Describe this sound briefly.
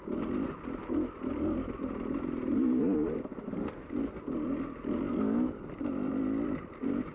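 Beta enduro motorcycle engine revving up and down as the rider works the throttle over rocks and up a wet stream bed, with many short throttle cuts between bursts of revs.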